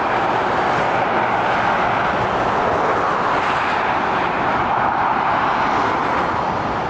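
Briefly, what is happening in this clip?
Steady road traffic: heavy lorries and cars passing below, a continuous wash of tyre and engine noise that swells and eases a little as each vehicle goes by.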